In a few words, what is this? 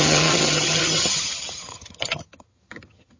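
power drill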